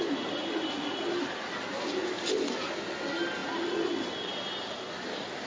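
Domestic pigeons cooing: a run of low, wavering coos repeating every second or so.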